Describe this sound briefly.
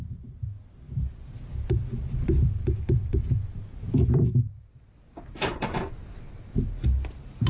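Irregular knocks, taps and rubbing of a wooden yardstick and a tape measure being handled on a pine board, over an uneven low rumble.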